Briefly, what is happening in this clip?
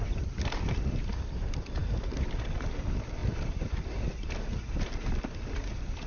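Wind rushing over an action camera's microphone as a mountain bike is ridden down a dirt forest trail, with a steady low rumble of tyres on dirt and occasional knocks and rattles from the bike over bumps.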